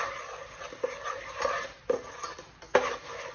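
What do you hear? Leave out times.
Wooden spatula stirring and scraping around a metal pot of bubbling liquid, knocking against the pot's sides and bottom at irregular moments.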